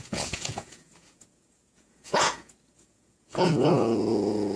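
Miniature Australian Shepherd puppy barking once, sharply, about two seconds in, then giving a long drawn-out growl of about a second and a half near the end. He is asking for help to jump up onto the bed. A brief scuffle of movement comes first.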